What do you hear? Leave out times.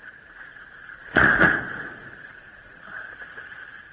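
Steady rush of water and wind as a windsurf board sails through light chop.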